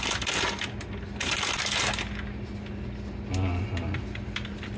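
Plastic bag of shredded Parmesan cheese rustling and crinkling in a few short spells, loudest in the first two seconds, as cheese is pinched out and sprinkled onto oysters on the half shell. A low steady hum sits underneath.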